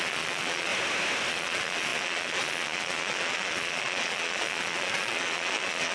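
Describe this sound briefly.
Steady rush of falling water from a waterfall.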